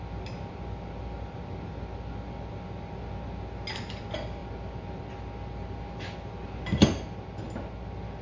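Metal parts being handled while a motor pulley is fitted and checked for belt alignment with a straight edge: a few light clicks, then one sharp metallic clink about six and a half seconds in, over a steady background hum.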